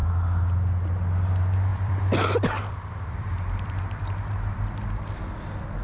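A person coughs once, a short harsh burst about two seconds in, over a steady low hum.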